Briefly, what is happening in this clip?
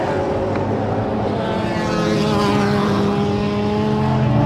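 GT race car engines at full throttle, their pitch climbing and dropping as they rev up and shift through the gears.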